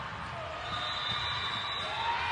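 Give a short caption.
Volleyball game sounds in a large gym.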